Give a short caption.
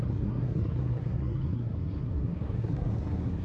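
Motorcycle being ridden at low speed through street traffic: the engine runs steadily under a continuous low rumble of wind on the microphone.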